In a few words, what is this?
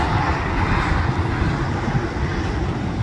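jet engine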